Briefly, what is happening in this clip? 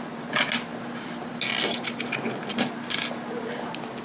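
LEGO plastic pieces clattering and clicking as they are picked up from a wooden table and pressed together.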